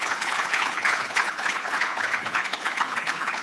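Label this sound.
applause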